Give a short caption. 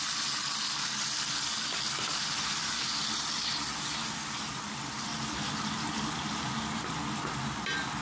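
Fruit jam syrup sizzling and bubbling in a stainless steel frying pan with leftover chicken-frying oil.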